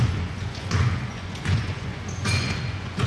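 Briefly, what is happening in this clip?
Basketball being dribbled on a hardwood gym floor.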